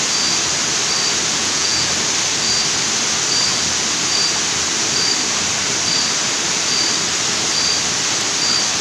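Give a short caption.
Steady rush of a jungle waterfall and river.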